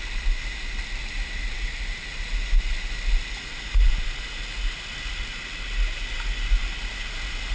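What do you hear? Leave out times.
Hickory Nut Falls: a steady hiss of water pouring down the rock face and splashing onto the boulders below. Frequent short low thumps on the microphone stand out above it.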